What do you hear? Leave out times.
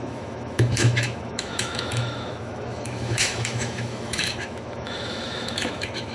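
Scattered small clicks and light knocks of an Allen key and hands working the screws on a Dahua bullet camera's mounting bracket.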